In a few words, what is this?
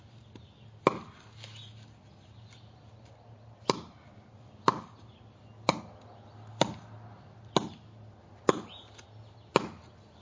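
knife chopping wood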